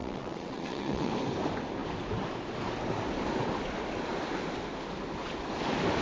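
Small waves washing up and back on a sandy beach, the wash swelling and easing, with wind on the microphone.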